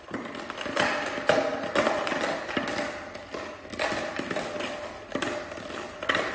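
A baby handling an empty plastic bottle: irregular crinkling with scattered taps and knocks as the bottle is grabbed and banged about on a foam play mat.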